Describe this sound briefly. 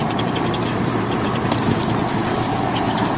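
A large fan running with a steady whir, with a few faint clicks.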